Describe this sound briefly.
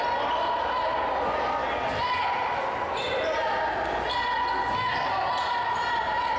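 Basketball game in a gymnasium: a ball bouncing on the hardwood court under steady spectator chatter that echoes around the hall.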